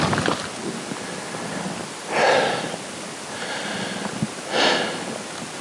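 A person breathing hard while hiking: two heavy breaths, about two and a half seconds apart, after a few crunching footsteps on gravelly ground at the start.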